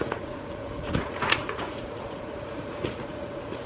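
A quiet room with a faint steady hum and a few soft, scattered clicks and taps.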